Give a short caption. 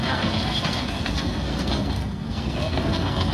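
2013 Link-Belt 130X3 hydraulic excavator working, its diesel engine running steadily under hydraulic load.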